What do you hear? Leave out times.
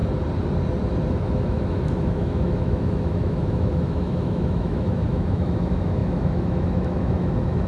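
Steady cabin noise of a jet airliner on approach: a dense rush of engine and airflow noise with a low hum and a few faint steady tones on top.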